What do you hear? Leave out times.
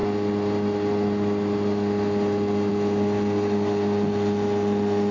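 Outboard motor of a small fishing boat running at a steady cruising speed, with water and wind rushing past as the boat crosses choppy water.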